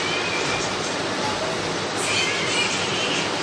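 Steady hiss of background noise, with a faint high wavering tone about halfway through.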